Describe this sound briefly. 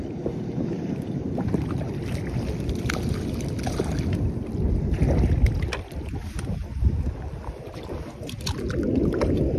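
Wind rumbling on the microphone, with scattered small clicks and knocks.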